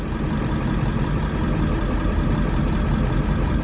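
Van engine idling, a steady low running sound heard from inside the cab.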